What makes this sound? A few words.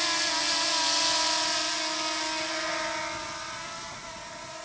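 drone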